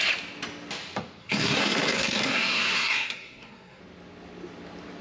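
Cordless impact wrench run in one loud burst of about a second and a half, stopping abruptly, after a few light tool clicks.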